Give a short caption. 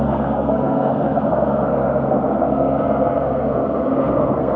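Helicopter flying overhead, a steady drone of engine and rotors.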